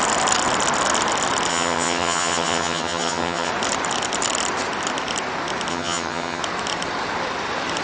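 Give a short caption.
Car driving slowly in town traffic, heard from a microphone mounted outside on its bonnet.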